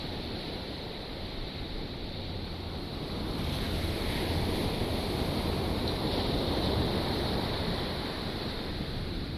Taitung County, Taiwan - Sound of the waves
Sound of the waves, At the seaside